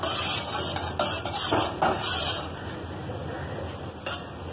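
Steel ladle stirring milk payasam in a steel saucepan, scraping and clinking against the pot: several clinks in the first two seconds, then a softer stretch with one more clink near the end.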